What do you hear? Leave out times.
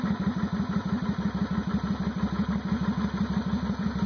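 Cruiser motorcycle engine idling steadily, with an even, rapid low pulse and no revving.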